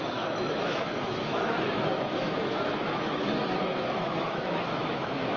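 Steady babble of many voices from an exhibition hall crowd, with no single voice standing out.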